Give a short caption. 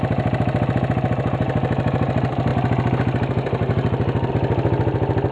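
1989 Suzuki LT250S Quadsport's single-cylinder four-stroke engine, bored .040 inch over and breathing through a 2007 Yamaha YZ450F muffler, idling steadily.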